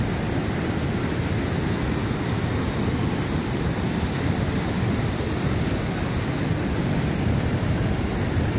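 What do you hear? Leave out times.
Steady, loud rush of a large waterfall in heavy flow, with water pouring over rock ledges and churning in the pool below.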